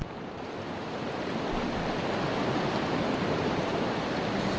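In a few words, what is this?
river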